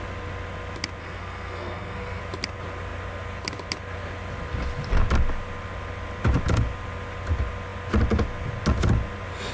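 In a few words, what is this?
keyboard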